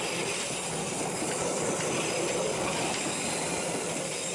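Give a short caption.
Passenger train hauled by a diesel locomotive climbing a grade.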